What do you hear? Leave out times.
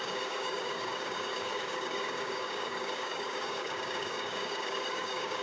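Metal lathe facing a cast aluminum blank: steady machining noise with a constant high-pitched whine as the tool cuts across the spinning face.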